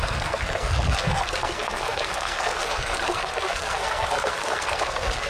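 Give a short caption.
Water of the Dunajec river rushing, a steady hiss.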